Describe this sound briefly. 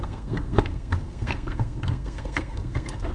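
Plastic front frame of an Audi TT Mk2 instrument cluster being pressed back onto the cluster housing by hand: scattered light plastic clicks, snaps and rubbing at an irregular pace.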